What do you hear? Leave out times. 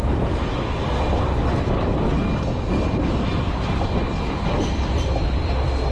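Light rail tram running along the street, a steady rumble amid city street noise.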